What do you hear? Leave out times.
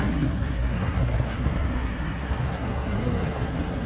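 Kubota SVL95 compact track loader's diesel engine running hard while its hydraulic CID 60-inch disc mulcher spins and grinds brush and small trees into chips, a dense steady din with a low engine hum beneath.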